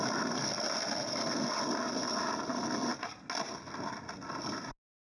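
Skateboard wheels rolling on asphalt with a steady rough rumble, and two sharp clacks of the board a little past two and a half seconds in. The sound cuts off suddenly about four and a half seconds in.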